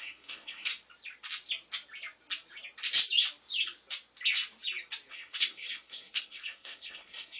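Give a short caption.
Budgerigars chirping and chattering: a rapid, unbroken run of short, sharp calls, with a few louder squawks among them.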